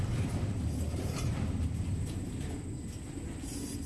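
Sliding wire-mesh loft door running on bearing rollers along its tubular steel track: a steady low rumble with a few light clicks, easing off after about three seconds.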